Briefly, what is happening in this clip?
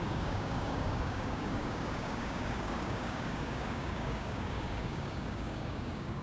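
Steady road traffic on a multi-lane city street: a continuous rumble of passing cars and trucks.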